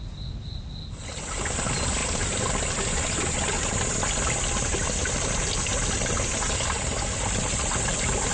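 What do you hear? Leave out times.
Outdoor insect ambience.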